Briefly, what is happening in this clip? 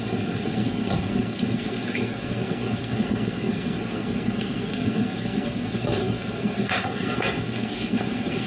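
A black ladle scooping soup from a pot into a ceramic bowl: soft liquid sloshing and pouring with light ladle scrapes, over a steady low hum.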